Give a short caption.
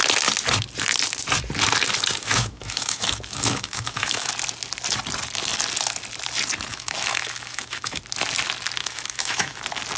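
Clear fishbowl slime packed with plastic fishbowl beads being stretched, squeezed and poked by hand.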